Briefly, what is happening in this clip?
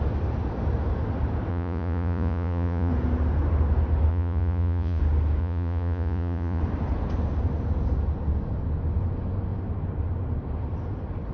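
City street traffic.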